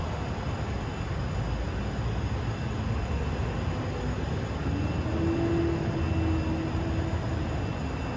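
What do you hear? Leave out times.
City street traffic: a steady low rumble of vehicles.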